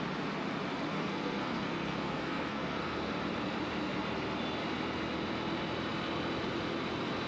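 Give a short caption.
Motorcycle riding at speed in city traffic, heard from the rider's seat: a steady engine note under a loud, even rush of wind and road noise.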